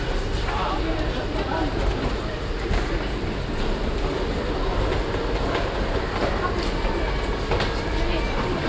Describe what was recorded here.
auf den gleisen am frühen abend, eine zugansage, soundmap d: social ambiences, topographic field recordings